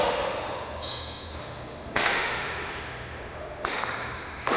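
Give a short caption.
A jai alai pelota cracking against the walls and floor of the court during a rally.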